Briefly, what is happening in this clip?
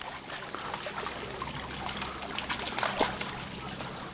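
Trickling water with scattered small ticks and crackles.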